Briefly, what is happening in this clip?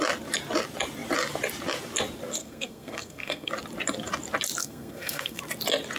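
Close-up chewing of a crunchy pizza crust: a quick run of small crunches and mouth clicks.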